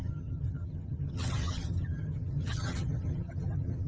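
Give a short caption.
Steady low road rumble inside a moving car's cabin, broken by three short breathy hisses from the huskies tussling on the back seat.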